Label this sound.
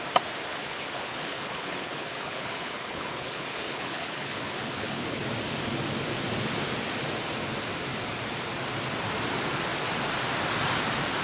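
storm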